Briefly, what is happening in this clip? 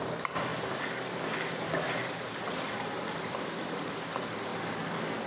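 Tomato masala sizzling and bubbling in ghee in a large aluminium pot while a wooden spoon stirs it.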